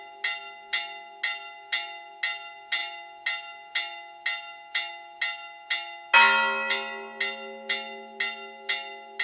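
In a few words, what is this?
church bells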